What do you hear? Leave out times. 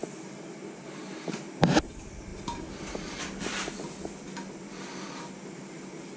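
Burger buns being turned and shifted in frying pans on a gas hob.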